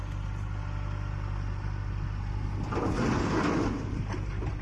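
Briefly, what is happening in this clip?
JCB 3DX backhoe loader's diesel engine running steadily under work, with a few metallic clanks from the backhoe arm.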